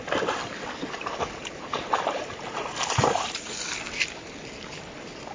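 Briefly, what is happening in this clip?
Shallow river flowing steadily.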